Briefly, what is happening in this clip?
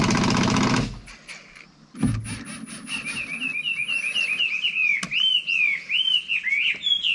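Deck-building work.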